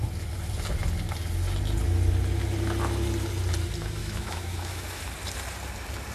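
Low rumble and crackling noise on a phone microphone outdoors, typical of wind and handling, with a faint steady hum from about one and a half to three and a half seconds in.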